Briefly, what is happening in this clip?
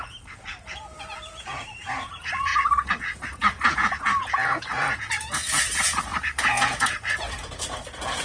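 Farmyard fowl calling.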